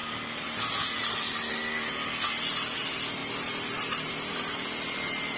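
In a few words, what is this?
brush cutter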